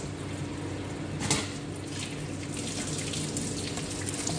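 Kitchen tap running into a sink while baking utensils are rinsed by hand under the stream, with light knocks of the utensils and a sharper knock about one and a half seconds in.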